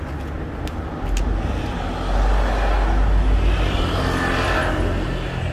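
A motor vehicle passing: a low rumble that swells from about one and a half seconds in, peaks, and fades near the end.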